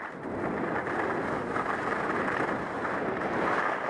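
Skis sliding and scraping over groomed snow while skiing downhill, with air rushing over the helmet camera's microphone: a steady noisy rush that dips briefly just after the start.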